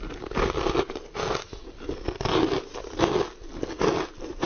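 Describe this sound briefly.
Close-up crunching and chewing of a bitten-off piece of frozen, coloured sweet ice coated in green powder.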